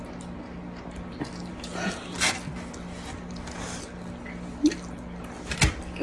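A person chewing soft baked sweet potato close to the microphone, with soft wet mouth sounds and a few small clicks over a faint steady hum. Near the end comes a short, louder voiced "mm" of enjoyment.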